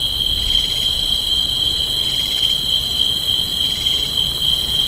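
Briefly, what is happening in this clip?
A steady, high-pitched chorus of night insects trilling without a break.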